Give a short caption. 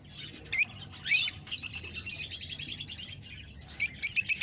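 Rosy-faced lovebirds chirping and chattering.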